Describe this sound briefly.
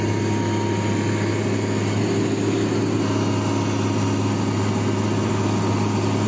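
Tata Hitachi excavator's diesel engine running.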